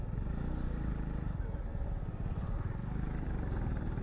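Bajaj Pulsar NS200 motorcycle's single-cylinder engine running steadily while it is ridden, with wind rumble on the microphone.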